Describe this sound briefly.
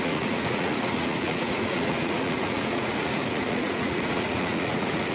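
Textile drying range machine running: its cylinder drying section makes a steady mechanical hum with a high hiss over it, unchanging throughout.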